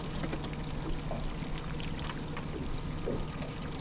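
Small motorboat's engine idling steadily, with scattered small knocks and splashes of water at the side of the boat.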